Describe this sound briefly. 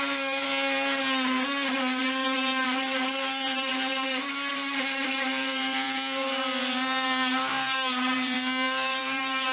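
Cordless oscillating multi-tool running with a steady high buzzing whine as it cuts through a wooden wall bottom plate.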